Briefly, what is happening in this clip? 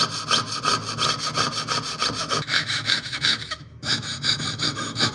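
Jeweler's saw blade cutting through thin metal sheet in quick, steady back-and-forth strokes, piercing out the background of an engraved design.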